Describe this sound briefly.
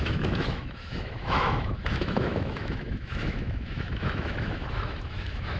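Mountain bike ridden fast down a dirt trail: wind buffeting the action camera's microphone over the crunch of knobby tyres on loose dirt, with repeated knocks and rattles as the bike hits bumps.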